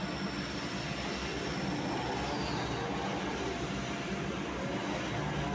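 Metal lathe running with a part spinning on its spindle: a steady mechanical hum and rumble.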